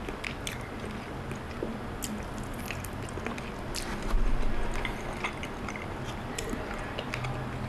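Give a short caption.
Close chewing of a crispy-battered fried chicken drumstick, with small crisp crunches of the coating scattered throughout.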